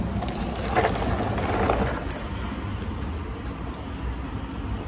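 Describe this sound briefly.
Scale-model garbage truck and toy bins being handled.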